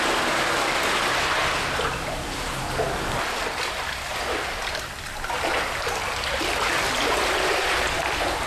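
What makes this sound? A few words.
ocean waves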